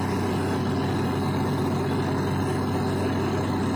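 Truck-mounted borewell drilling rig running steadily at a constant, loud level with a deep even hum, its engine and drilling gear under load as it bores.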